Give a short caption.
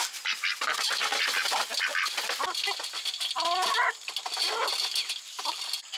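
Chickens clucking and Indian runner ducks calling as they crowd in to feed, with a dense patter of short clicks from bills dabbling at grain.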